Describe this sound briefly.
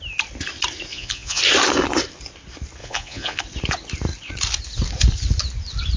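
A man biting into and chewing fresh watermelon: several wet, crunching bites with smacking chews and mouth clicks between them.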